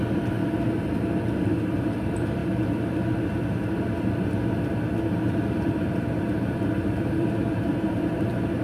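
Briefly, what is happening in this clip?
2 kW Chinese diesel air heater running with a steady, even hum.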